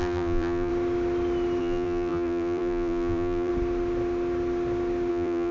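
Steady electrical hum made of several low tones. A brief rustle comes about half a second in, and a few faint clicks follow from sugar being spooned into a plastic container.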